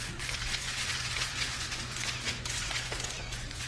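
Many press still-camera shutters clicking rapidly and irregularly, over a steady low hum.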